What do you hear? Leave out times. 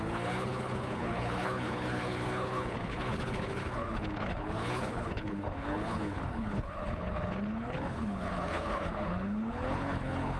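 Drift car's engine heard from inside the cabin, its revs rising and falling again and again through a drift run, with tyres squealing.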